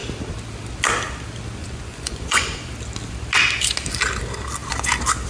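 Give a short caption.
Sticky slime being pressed and squished by hand in a plastic box, giving scattered sharp clicks and short wet, crackly pops at uneven intervals.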